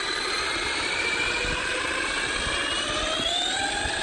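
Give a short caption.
An RC car's motor and drivetrain whining as it drives along the road, heard up close from a phone mounted on the car, over steady tyre and road noise.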